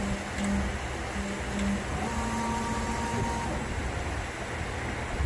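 Prusa XL 3D printer's stepper motors whining as the print head makes a series of short moves: a low hum that starts and stops several times, then holds for about a second and a half while a higher tone sounds above it, over a steady background hum.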